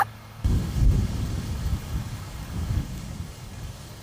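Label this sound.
turkey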